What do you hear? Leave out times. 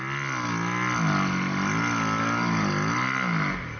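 A snow bike's engine (a dirt bike on a single-ski track conversion) revving up and down again and again as it works through deep powder.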